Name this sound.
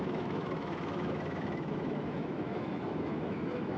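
steam train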